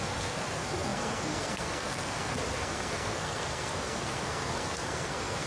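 A steady, even rushing hiss, with a few faint ticks.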